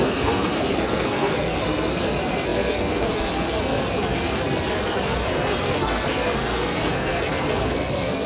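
Turbulent white water rushing and churning steadily where a stream pours out of a concrete spillway into a rocky channel.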